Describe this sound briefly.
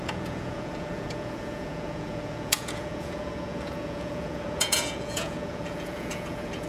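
Metal parts of a benchtop bottle labelling machine clicking and knocking a few times as they are adjusted by hand, over a steady mechanical hum.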